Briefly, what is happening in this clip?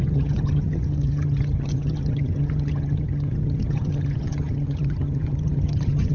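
Outboard motor running steadily as the boat trolls, a constant low rumble, with light splashing from a hooked fish thrashing at the surface beside the boat.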